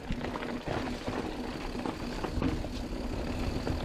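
Mountain bike rolling down a rocky trail: tyres crunching over stones and the bike knocking and rattling over bumps, with a sharper knock about two and a half seconds in, over a steady faint hum.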